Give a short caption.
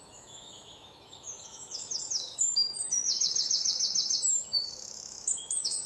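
Birds singing.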